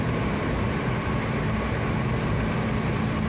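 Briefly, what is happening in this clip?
Steady road noise inside a moving car's cabin: tyres running on a concrete highway surface, with a low, even drone underneath.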